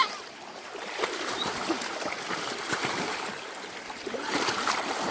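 Splashing and sloshing of people and goats wading through floodwater, with a goat's short wavering bleat right at the start.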